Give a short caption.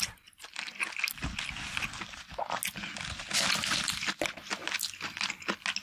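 Close-miked ASMR eating of a whole cooked lobster: dense, irregular crunching, crackling and wet chewing as the shell and meat are torn and bitten.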